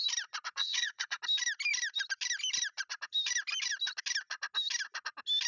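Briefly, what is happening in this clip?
Grey francolin calling loudly in long runs of rapid, repeated shrill notes.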